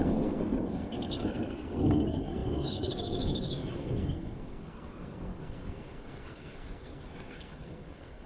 Sound effects > Natural elements and explosions
thunder storm / tomenta de truenos electrica
tormenta electrica de dia en san javier. grabado con roland r26. Recorded with a Roland R26.
tormenta, argentina, storm, tormenta-electrica, thunder, field-recording, truenos, cordoba, nature